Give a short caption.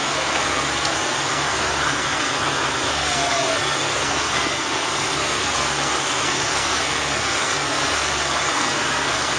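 Steady rushing noise of fire engines running their pumps and hose streams spraying water, with a regular low throb underneath.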